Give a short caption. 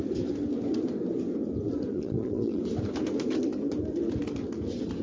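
A flock of domestic pigeons cooing steadily, many calls overlapping, with a few short clicks here and there.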